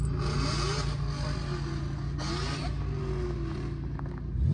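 Car engine running steadily, heard from inside the cabin, then revving up sharply near the end as the car pulls away.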